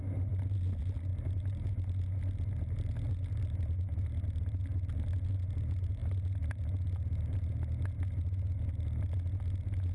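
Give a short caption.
Steady, loud low rumble of a moving bicycle, picked up by a seat-post-mounted GoPro Hero 2 in its sealed housing as ride vibration and wind.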